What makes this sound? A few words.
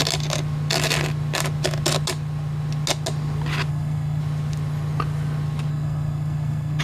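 fuse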